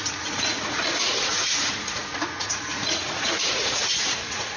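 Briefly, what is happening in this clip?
Rotary premade-pouch packing machine running.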